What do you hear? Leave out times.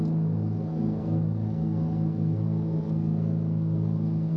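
Cessna 404 Titan's twin turbocharged Continental flat-six piston engines and propellers at takeoff power, heard from inside the cockpit as the aircraft lifts off and climbs: a loud, steady drone with a slow, uneven throb in its low tone.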